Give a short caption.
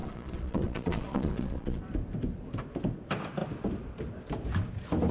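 Quadruped robot's feet thumping and clattering irregularly on the course terrain, with people talking in the background.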